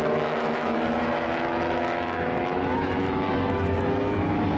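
Radial piston engine of a WWII Navy bomber running steadily, its drone holding an even pitch.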